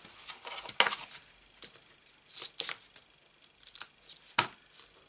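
Hands handling small papercraft supplies, taking foam adhesive dimensionals off their sheet: about seven sharp clicks and taps, unevenly spaced, with faint rustling between. The loudest taps come about one and four and a half seconds in.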